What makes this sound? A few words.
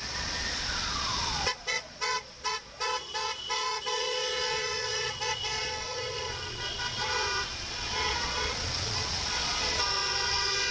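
car horn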